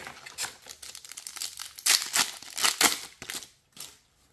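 Foil wrapper of a MetaZoo Native trading-card booster pack being torn open and crinkled. A run of crackly rustles lasts about four seconds and is loudest past the halfway point.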